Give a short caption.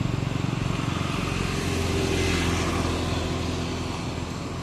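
A motor vehicle's engine running with a steady low hum that slowly fades away.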